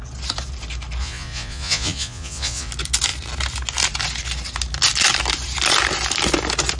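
A foil-lined 1991 Upper Deck baseball card pack being torn open and crinkled by hand. The rustling turns into a run of sharper, louder tearing and crinkling about four and a half to six seconds in.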